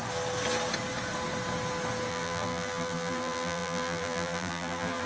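Case compact track loader's diesel engine running steadily under load as the HS57 manhole cutter attachment is raised out of its cut, with a steady high tone held over the engine.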